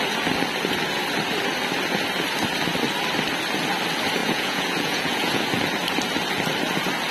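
Heavy monsoon rain falling steadily: an even hiss with a dense spatter of fine drop ticks.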